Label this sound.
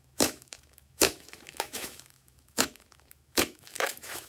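slime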